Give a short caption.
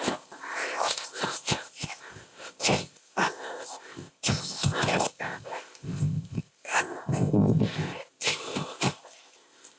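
A shovel scraping and scooping wet adobe mud (soil mixed with water) in a wheelbarrow, and mud dropped into a wooden brick mold, in irregular bursts.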